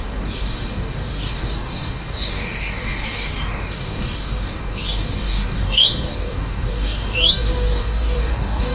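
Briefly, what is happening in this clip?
Several birds chirping and calling, with short rising whistled calls standing out a few times, over a steady low outdoor background rumble.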